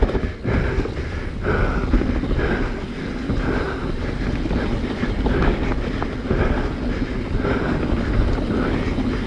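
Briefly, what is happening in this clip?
Mountain bike running down a forest trail: tyres rolling over dirt and rocks, with a constant clattering of chain and bike parts over the bumps.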